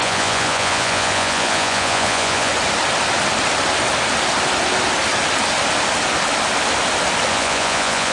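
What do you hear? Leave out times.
Shallow river water rushing steadily over rocks: an even, unbroken flowing noise.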